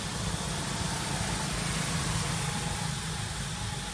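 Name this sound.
engine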